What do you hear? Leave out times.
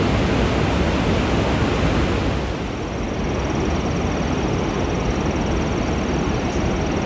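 Steady rushing noise of a river running high through a weir.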